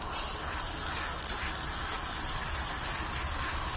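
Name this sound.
sizzling pot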